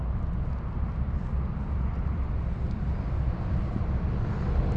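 Road traffic passing on a highway, including a lorry, over a steady low rumble.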